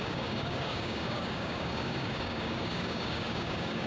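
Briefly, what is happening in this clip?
Steady, loud machinery din of a car assembly line.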